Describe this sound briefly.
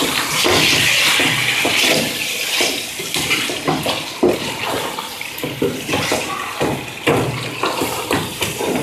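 Wooden spoon stirring and scraping in an aluminium cooking pot.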